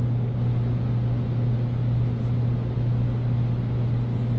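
Steady low hum with an even hiss of background room noise, with a few faint high ticks about halfway through and near the end.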